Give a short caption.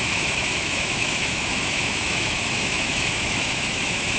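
White water of a rocky mountain stream rushing over and between boulders: a steady, unbroken rush of water.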